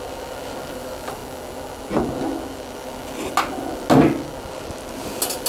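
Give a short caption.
Small enameling kiln (Paragon SC-3) being opened and shut while a steel mesh trivet carrying a copper piece is handled with a firing fork: faint clicks and a scrape of metal on the kiln.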